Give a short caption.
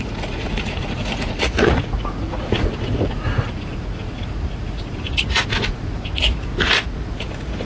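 Small sharp clicks and taps of a hand hex driver and tiny metal screws being handled and driven into an RC crawler wheel, scattered.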